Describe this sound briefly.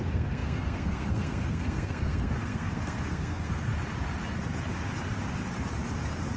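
Freight train of railway tank wagons rolling past on the rails, a steady rumble of wheels on track.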